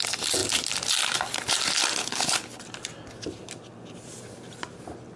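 The foil wrapper of a 2012-13 Prizm basketball card pack crinkling as it is torn open, dense crackling for about three seconds. After that come only a few soft ticks of cards being handled.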